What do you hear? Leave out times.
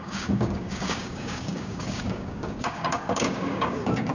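Sharp clicks and knocks from hands and tools working on a stuck headlight assembly: a couple of single strikes early.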